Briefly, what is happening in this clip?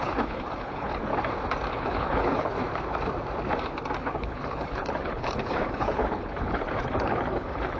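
Jeep crawling over a rocky, muddy dirt trail: a low engine hum under a constant crackle and clatter of tyres on stones and mud, with a few louder knocks.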